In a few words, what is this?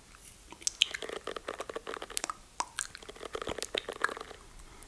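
hairbrush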